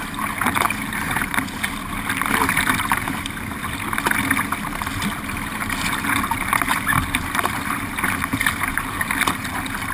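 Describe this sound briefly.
Paddle strokes and water splashing against a racing kayak's bow, with a steady rush of water along the hull and irregular sharp splashes and drips.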